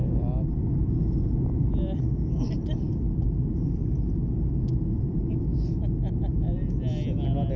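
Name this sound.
airliner cabin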